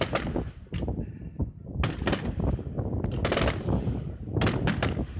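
Aerial firework shells bursting in quick succession: clusters of sharp bangs about once a second, with a low rumble between them.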